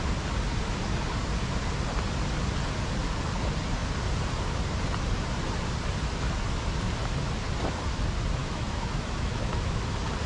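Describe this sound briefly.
Waterfall: a steady, unbroken rush of falling water, with a few faint ticks.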